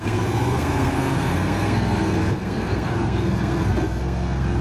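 Heavy water tanker truck's engine running steadily as the truck drives through deep mud, a loud low drone that starts just after the beginning and shifts slightly about halfway through.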